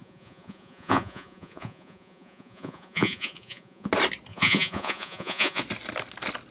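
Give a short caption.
The plastic wrapping on a box of trading cards being torn off and crinkled, in irregular crackly bursts with pauses between them.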